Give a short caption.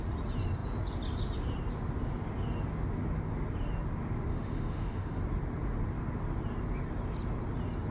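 A car driving at road speed: steady engine and tyre noise heard from inside the cabin.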